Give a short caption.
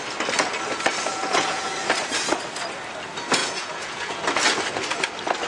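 Passenger coaches and cabooses of a train rolling slowly past, their wheels clacking over rail joints.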